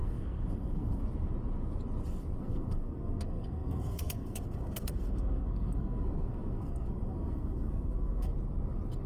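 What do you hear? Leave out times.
Steady low rumble of car road noise, engine and tyres.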